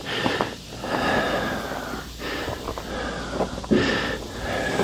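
A person breathing audibly close to the microphone, with several breaths in and out, each about a second long.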